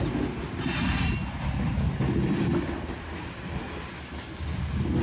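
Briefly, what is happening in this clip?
Diesel locomotives rolling slowly past at close range. Their engines run with a low rumble, and the wheels clack over the rail joints in repeated heavy surges.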